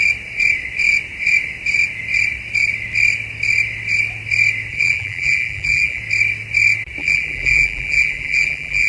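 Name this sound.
cricket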